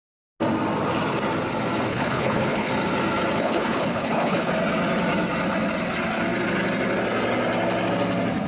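After about a second of silence, a 1969 Camaro Z28 pro street car's V8 engine starts sounding, running steadily at low speed as the car pulls out and drives slowly off. The low rumble grows stronger near the end.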